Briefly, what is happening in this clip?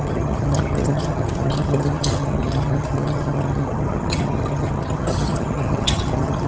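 A person eating by hand and chewing, with scattered small mouth smacks and clicks, over a steady low hum.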